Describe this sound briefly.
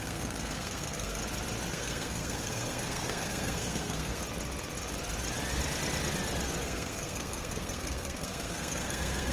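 A motor or engine running steadily, with a whine that slowly rises and falls in pitch.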